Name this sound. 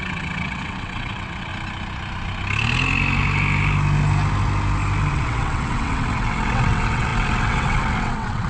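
tractor engine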